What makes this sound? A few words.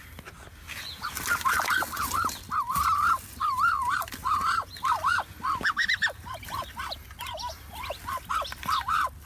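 duckling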